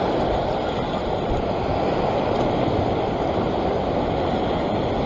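Sea surf washing and breaking against a rock ledge, a steady rushing of water with some wind on the microphone.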